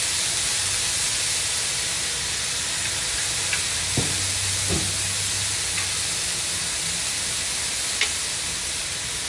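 Beef brisket slices and bean sprouts sizzling on a hot griddle pan, a steady hiss, with a few light clicks of wooden tongs and chopsticks against the pan, the sharpest about eight seconds in.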